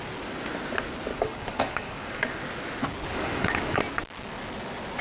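Scattered light clicks and knocks over a faint steady hiss, with a cluster of sharper knocks about three and a half seconds in, as from handling a camera or small metal parts.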